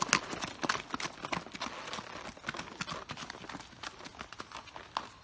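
Horses' hooves on a gravel road, a quick uneven run of hoofbeats from more than one horse walking, growing fainter near the end.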